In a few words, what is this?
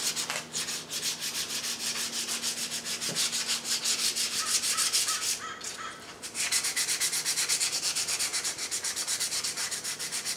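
hand sanding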